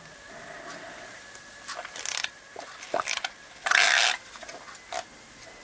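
A plastic water bottle being handled and opened, with scattered clicks and creaks and a short rushing hiss about three and a half seconds in.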